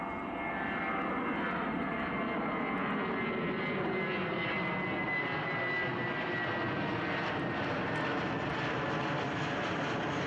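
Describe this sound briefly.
Airbus A320 jet engines at climb thrust as the airliner passes overhead just after takeoff.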